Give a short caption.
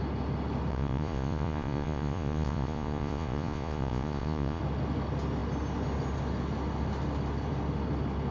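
Caterpillar C-9 ACERT diesel engine of a 2004 Neoplan AN459 articulated city bus, heard from the rear seat inside the bus, running steadily at an even low pitch.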